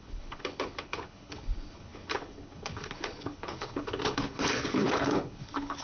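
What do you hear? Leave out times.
Plastic housing of a small mini dehumidifier handled: scattered light clicks and taps of plastic on plastic.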